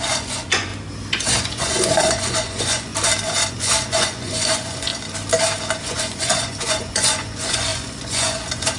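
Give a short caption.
Small dried fish being pan-roasted until slightly crisp in a non-stick frying pan, tossed with chopsticks. The sound is a constant rapid scraping and clicking of the chopsticks against the pan and the brittle fish, over a steady low hum.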